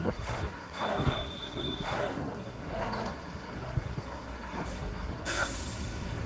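A vehicle passing with a steady rumble and short thin high squeals, then a loud hiss starting about five seconds in.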